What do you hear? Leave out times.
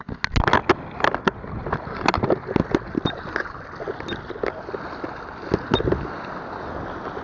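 Sea water splashing and sloshing around an action camera held in the shallow surf, muffled, with many sharp knocks and crackles of water striking the camera.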